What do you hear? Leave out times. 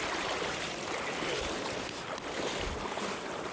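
Fast, high river current rushing and splashing around a wading angler's legs close to the microphone, with a few sharper splashes and some wind buffeting the microphone.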